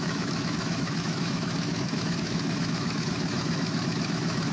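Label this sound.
aircraft engine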